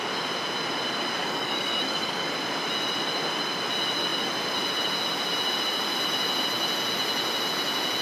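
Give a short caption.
Steady drone of a tropical forest insect chorus: several unbroken high-pitched tones held over an even rushing hiss.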